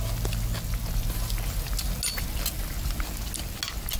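Metal ladle clinking against a plate and an aluminium pot as soup is served: a few short sharp ticks, the loudest about halfway through and a quick cluster near the end, over a low steady hum.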